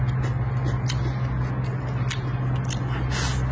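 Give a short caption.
Close-miked eating sounds: chewing and lip-smacking, with irregular sharp clicks, over a steady low hum.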